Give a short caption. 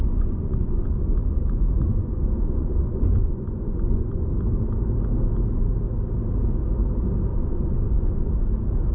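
2015 MINI One 1.2 petrol's three-cylinder engine running steadily under way, with road and tyre rumble, on a motorway exit.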